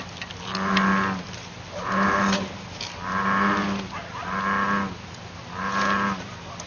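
American bullfrog calling: a regular string of low, moo-like croaks, one about every second and a quarter, seven in a row.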